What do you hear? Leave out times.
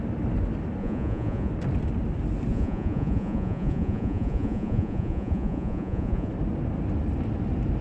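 Steady low rumble of a car driving along a snow-covered road, heard from inside the cabin: tyre, engine and wind noise.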